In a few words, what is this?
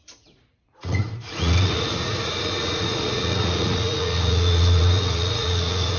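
power drill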